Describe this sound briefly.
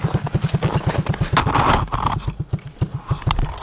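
Yamaha Tri-Moto three-wheeler's single-cylinder engine running hard.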